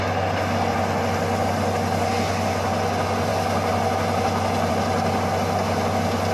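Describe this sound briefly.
Kubota combine harvester's diesel engine running steadily.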